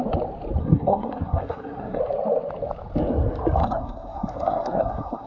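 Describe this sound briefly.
Muffled underwater sound picked up by a camera just below the surface: water swishing and gurgling in uneven swells, with scattered small clicks.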